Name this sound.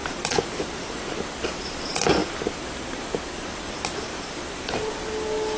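computer mouse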